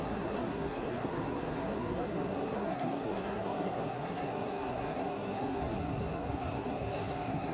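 Washington Metro (WMATA) subway train arriving at an underground platform: a loud, steady rumble of the train on the rails. A thin high tone joins about three and a half seconds in, and the low rumble grows heavier near the end as the front car comes alongside.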